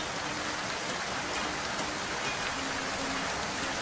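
Rain falling: a steady, even hiss, with occasional sharp drop ticks.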